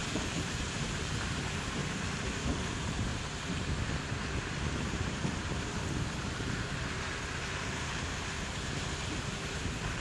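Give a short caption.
The tyres of a long road train's multi-axle trailers, loaded with steel rails, rolling past over gravel.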